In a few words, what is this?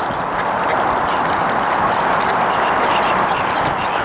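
duck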